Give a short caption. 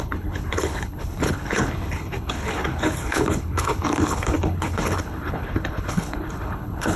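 Cardboard retail box being handled and opened: scattered paperboard rustling, scraping and sharp clicks.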